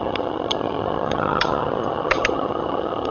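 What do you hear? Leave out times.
Small wood campfire crackling, with scattered sharp pops and snaps over a steady low hum.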